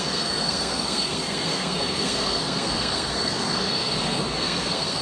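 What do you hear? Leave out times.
Jet engines of T-38 Talon trainers running.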